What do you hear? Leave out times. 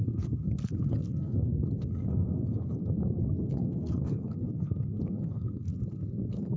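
Outrigger fishing boat under way: a steady low engine drone mixed with wind on the microphone and water rushing past the hull.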